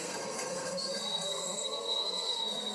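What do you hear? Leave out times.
Freight train of tank cars rolling past close by.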